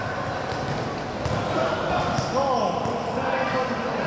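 Basketballs bouncing on a hard court in a large, echoing hall, over the steady chatter of many people.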